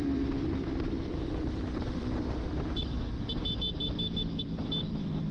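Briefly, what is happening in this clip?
Sport motorcycle engine running at a steady cruise, heard from on the bike with wind rushing over the microphone.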